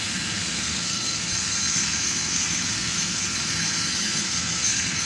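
Jet dragster's turbine engine running while the car stands still, without afterburner: a steady rushing roar with a high whine that grows slightly stronger about one and a half seconds in.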